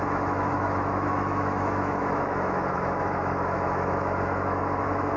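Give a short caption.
Tractor-driven wheat thresher running steadily under load: a constant mechanical hum with a high, even whine, with no change in speed.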